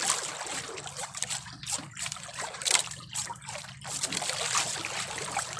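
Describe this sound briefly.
Sea water sloshing and trickling against a small boat, with irregular small splashes and drips.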